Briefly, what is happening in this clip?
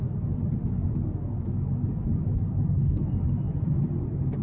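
Steady low road and engine rumble inside a car cabin while driving at highway speed.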